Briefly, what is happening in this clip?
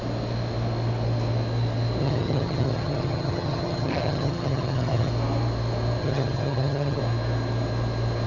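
Portable spot-cooler air conditioner running: a steady low hum with a thin, high, steady whine over it.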